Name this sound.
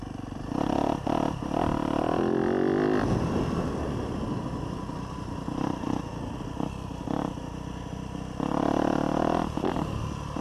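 dirt bike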